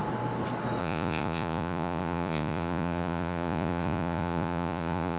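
A few faint, light clicks of a flat LCD display cable and its connector being handled by hand, over a low steady hiss.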